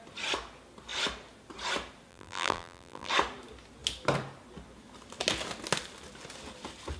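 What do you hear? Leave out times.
Foil trading-card packs being torn open and their wrappers crinkled, with cards handled between.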